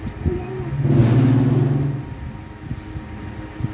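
A motor vehicle passing: a steady engine hum and a rushing noise swell about a second in and fade after about two seconds.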